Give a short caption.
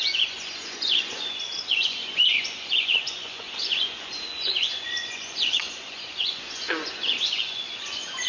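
Dawn chorus of forest songbirds.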